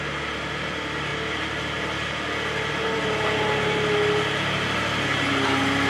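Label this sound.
skid steer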